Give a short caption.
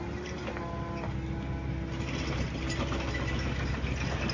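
Compact excavator's diesel engine running under hydraulic load, with the fast, steady clatter of a screening bucket shaking soil through its grid.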